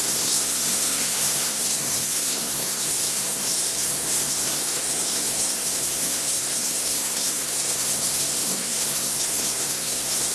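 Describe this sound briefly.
A shower running: a steady spray of water hissing down inside a glass cubicle. It starts abruptly and holds steady.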